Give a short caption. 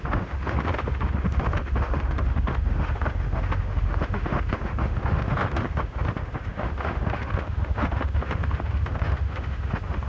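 Wind buffeting the microphone on the open deck of a high-speed ferry under way, with the rushing, crackling noise of the churning wake behind it.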